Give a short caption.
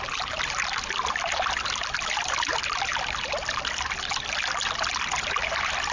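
Shallow, fast river running over rocks: a steady babble of splashing water.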